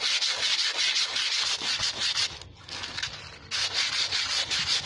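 Emery paper scrubbing by hand against the inside braking surface of a motorcycle rear brake drum, a fast scratchy rubbing that stops for about a second midway and then resumes. The paper is taking the glaze off the drum so the brake shoes will grip instead of slipping.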